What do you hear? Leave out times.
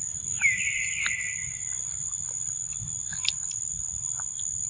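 Forest ambience: a steady high-pitched insect drone.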